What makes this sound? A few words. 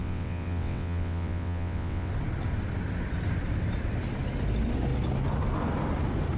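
vehicle engine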